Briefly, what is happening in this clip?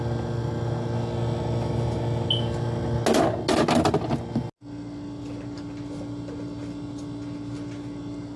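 Eggs being set one by one into a clear plastic egg container: scattered light clicks and taps of eggshell against plastic, a few at a time, over a steady hum.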